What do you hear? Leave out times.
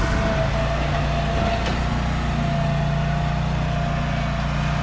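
Exmark zero-turn mower engine running steadily as the mower drives across the lawn and up a ramp onto a trailer.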